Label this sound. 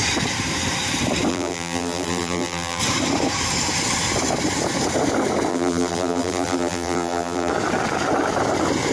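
combine harvester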